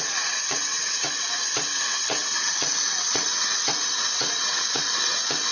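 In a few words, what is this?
power hammer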